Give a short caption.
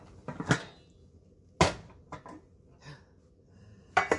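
Stainless steel cooking pot and its lid knocking against each other and the wooden table top as they are picked up, set down and handled: a few sharp metallic clanks, three of them louder, among lighter knocks.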